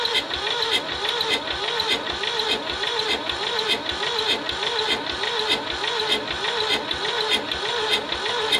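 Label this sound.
tractor engine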